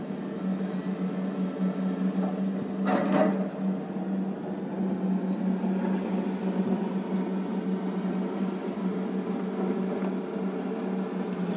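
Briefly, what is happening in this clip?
Hydraulic excavator's diesel engine running steadily as it loads coal into a dump truck: a constant hum that swells now and then.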